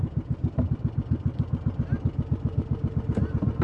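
Small service boat's engine running steadily with an even, fast thumping beat of about nine firings a second. A few sharp knocks break through, one at the start and two near the end.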